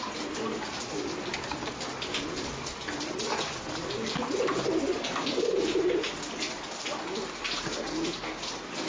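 Domestic pigeons cooing in their cages: several overlapping coos that swell and fall, loudest about four and a half to five and a half seconds in, with scattered light clicks and rustles.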